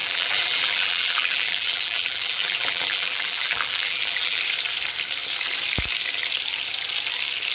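Batter-coated pomfret fish frying in hot oil in a kadai on a raised flame: a steady, dense crackling sizzle, with a spatula scraping and turning the fish in the pan. A single soft low thump comes about two-thirds of the way through.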